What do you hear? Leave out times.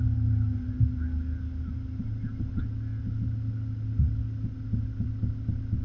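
Mercedes 190E 2.3-8v's 2.3-litre four-cylinder engine idling at a standstill: a steady low hum broken by uneven low thumps.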